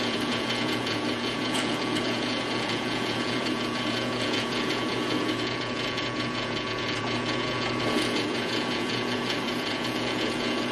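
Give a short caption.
WEN 4225 floor drill press running steadily, its 3/8-inch cobalt bit cutting through hot-rolled steel with a continuous motor hum and the grating of chips being cut.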